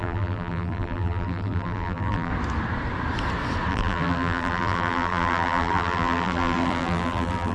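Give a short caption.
A car passing on the street.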